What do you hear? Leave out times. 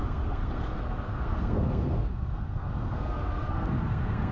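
Wind rushing over a camera microphone on a moving bicycle, loud with a heavy low rumble.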